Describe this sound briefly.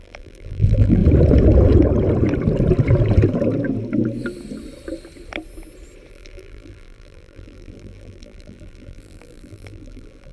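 Underwater sound.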